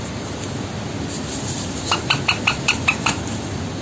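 A bird chirping: a quick run of about seven short, pitched chirps, about five a second, starting about two seconds in, over faint room tone.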